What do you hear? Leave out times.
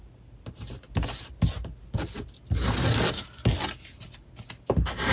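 Paper being handled and a plastic scraper rubbed over a freshly glued paper picture on a cutting mat to press it flat.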